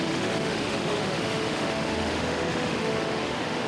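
Heavy storm surf from hurricane swell breaking and washing up over a rocky shore, a steady rush of churning water with no single crash standing out.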